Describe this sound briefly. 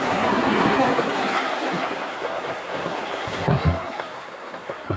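Ocean surf.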